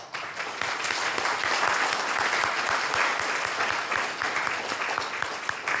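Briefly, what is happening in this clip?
Audience applauding.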